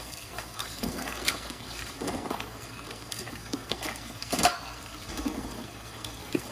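Water splashing and dripping as live spider crabs are lifted with metal tongs out of a cooler full of water. A few sharp clacks of the tongs come through, the loudest a little past halfway.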